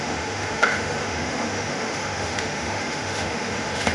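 Steady background hum, with two short sharp knocks, one about a second in and one near the end: a kitchen knife striking a cutting board as a block of paneer is cut.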